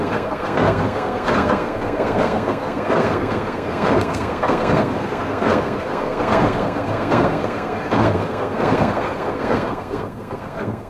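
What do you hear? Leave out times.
Candy RapidO front-loading washing machine drum tumbling wet laundry in water.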